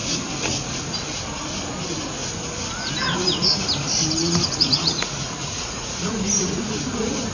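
Tropical forest ambience: insects keeping up a steady high drone, with a short run of bird chirps about three and a half to four and a half seconds in and faint distant voices underneath.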